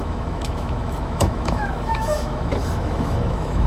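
Steady low rumble of a car being driven, heard from inside the cabin, with one sharp click about one and a half seconds in.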